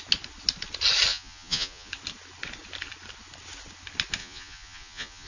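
Light, scattered plastic clicks and rattles of a Beyblade Burst top and its launcher being handled and fitted together before a launch, with a brief rustling scrape about a second in.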